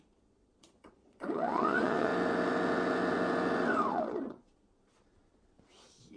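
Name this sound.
dethatcher motor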